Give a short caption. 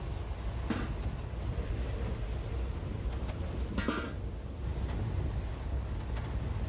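Passenger train running, heard from inside the coach of the 13147 Uttar Banga Express.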